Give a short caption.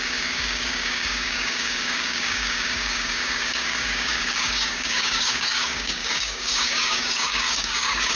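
Butter, wine and lemon sauce bubbling and sizzling hard in a frying pan as it reduces. A metal spoon scrapes and clinks against the pan as the sauce is stirred.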